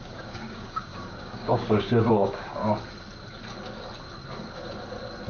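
Kitchen tap running water into the sink as a steady wash, with a brief low thump near the end.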